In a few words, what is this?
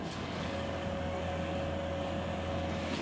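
skid steer loader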